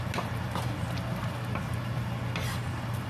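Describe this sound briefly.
Thick mung bean stew simmering in a frying pan, bubbling with scattered pops and clicks while a wooden spatula stirs it, over a steady low hum.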